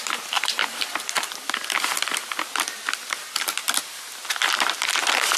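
Plastic dry-cat-food bag crinkling and rustling as kittens nose into it, a dense run of small sharp crackles, louder in the last second and a half.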